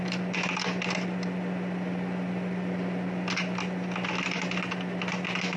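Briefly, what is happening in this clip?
Typing on a backlit mechanical keyboard.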